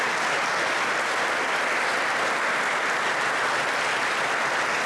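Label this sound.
audience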